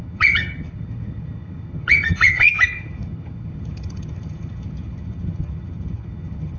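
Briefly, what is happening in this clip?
Baby cockatiel calling.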